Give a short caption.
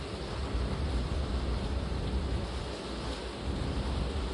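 Tugboat under way: white water churning in its wake over a steady low rumble, with wind on the microphone.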